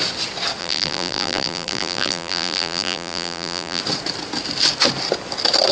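Scissors cutting through corrugated cardboard: a run of irregular crunching snips and clicks, loudest about five and a half seconds in.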